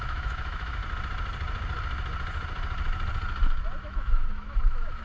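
Zontes GK 350's single-cylinder engine idling steadily, with gusts of wind rumbling on the microphone in the second half.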